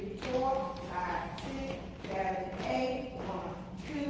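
A voice holding sung-sounding notes, with dancers' shoes tapping and shuffling on a hard floor.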